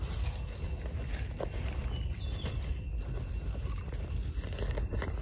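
Bare hands digging and scraping through dry, sandy soil at the mouth of a burrow, with soft crumbling and scraping noises and scattered small clicks.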